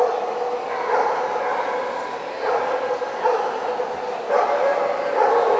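A dog barking repeatedly, about one bark a second.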